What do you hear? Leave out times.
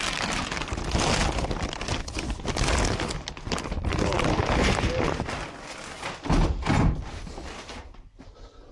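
Plastic packaging bags crinkling and rustling in repeated bursts as items are handled, with a few knocks and thuds.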